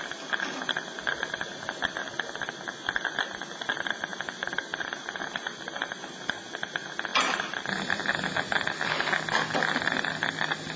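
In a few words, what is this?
hiss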